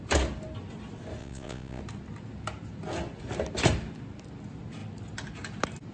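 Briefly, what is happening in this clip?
Irregular clicks, taps and knocks of hands working on a desktop PC, handling cables and parts in the steel case and turning a rear-panel screw with a pen-style screwdriver.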